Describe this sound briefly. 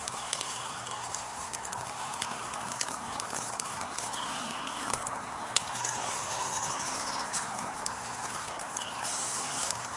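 Small twig-and-birch-bark campfire burning, crackling with scattered sharp pops over a steady hiss, while birds call with short high notes.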